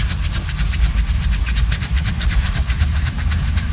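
Hands rubbing and shifting the skin of a bare back during massage, a soft, even scratching in quick strokes several times a second, over a faint low hum.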